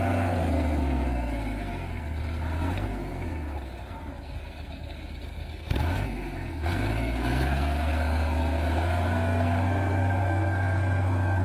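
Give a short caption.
Engine of a small tracked rice-hauling cart running loudly under load in deep mud.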